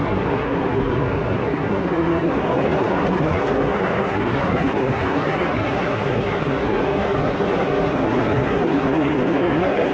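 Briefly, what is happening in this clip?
Ocean surf breaking on the beach: a steady rushing wash that swells and eases gently.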